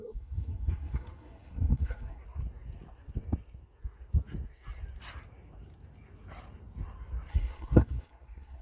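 Dogs play-fighting: irregular scuffling and bumps with dog barks and whimpers, a heavy thump about eight seconds in and a short sharp call just before the end.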